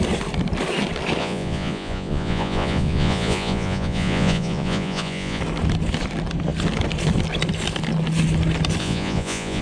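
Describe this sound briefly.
Brisk walking through tall dry grass and goldenrod: dry stalks crackling and swishing against the legs, with footsteps and wind on the microphone. A low steady hum comes and goes.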